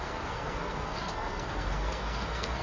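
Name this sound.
bird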